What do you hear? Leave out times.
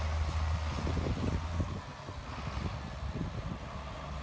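John Deere 7700 tractor's six-cylinder turbo diesel engine running steadily under load while pulling a seven-furrow reversible plough.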